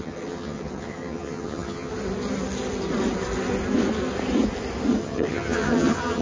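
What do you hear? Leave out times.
Honeybees buzzing around a frame lifted out of an open hive: a steady hum of many bees at several overlapping pitches.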